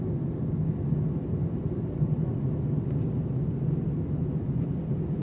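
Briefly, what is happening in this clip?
Steady, unchanging drone of airliner cabin noise at cruise: engine and airflow rumble heard from inside the cabin, low-pitched and even throughout.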